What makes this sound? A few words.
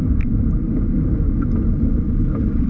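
wind noise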